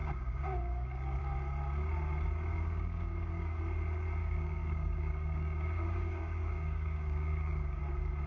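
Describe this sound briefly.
The engine of a 250cc Honda quad bike runs steadily under way, heard close up from the handlebars as a loud, low drone.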